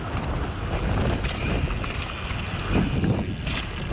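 Mountain bike riding fast down a dirt forest trail: wind rushing over the microphone and tyres rumbling over dirt and leaves, with a few knocks from bumps about two and a half seconds in.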